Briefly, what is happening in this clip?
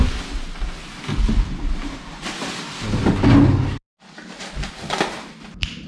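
A large cardboard appliance box being cut open and unpacked, with its plastic wrapping being peeled off: irregular scraping and rustling of cardboard and plastic, broken by occasional knocks.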